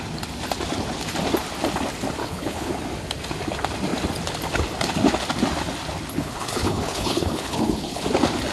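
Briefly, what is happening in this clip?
Dogs splashing and wading through a fast-flowing, rain-swollen creek: irregular splashes of their legs in the water over the steady rush of the flowing stream.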